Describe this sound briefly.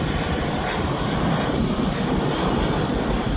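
Twin jet engines of a Boeing 737 airliner on landing approach with its gear down, passing low overhead.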